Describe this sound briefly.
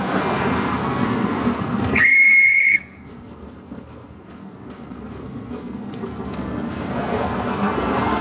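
Horse tram running along its street rails, a steady rumble of wheels on track.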